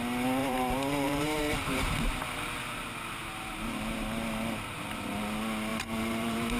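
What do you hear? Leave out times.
Gas Gas 125 EC two-stroke single-cylinder engine pulling under load on a dirt trail, its pitch climbing through the revs and dropping back at each gear change or throttle lift, again and again.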